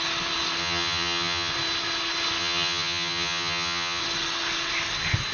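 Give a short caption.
Electric drill spinning a ball-type flex hone (glaze breaker) inside the bore of an MG tandem brake master cylinder, running steadily with a high whine while tap water runs over the work.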